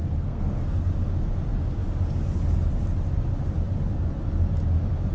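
Steady low rumble of engine and road noise heard from inside a car's cabin.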